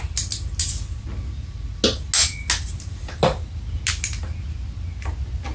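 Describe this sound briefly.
Scattered sharp metal clicks and taps as a 5/32 Allen socket on a torque wrench is fitted to and tightened on the lifter anti-rotation pin bolts of a Harley Sportster crankcase.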